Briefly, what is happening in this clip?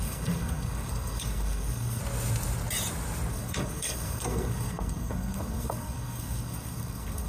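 Food sizzling on a street-stall toast griddle, with frequent sharp clicks and scrapes of metal utensils against the hot plate.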